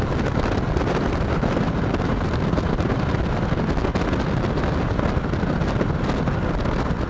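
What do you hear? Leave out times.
Chopper-style motorcycle running at a steady cruising speed, with wind rushing over the microphone.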